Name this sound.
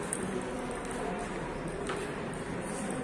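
table tennis ball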